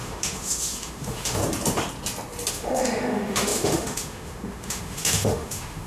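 Shiba Inu puppy tugging at a rope, with sharp clicks and knocks from its claws and the jerked rope on the metal floor sheet and wire shelf, and a short growl a little after halfway.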